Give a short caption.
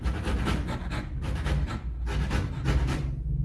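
Sour orange peel being scraped over the fine teeth of a stainless steel box grater: quick rasping strokes in runs, broken by brief pauses. It is taking off only the thin outer zest.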